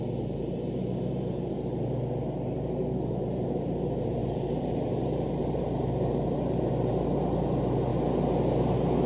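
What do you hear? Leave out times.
Scag zero-turn riding mower running steadily with its blades engaged while cutting grass.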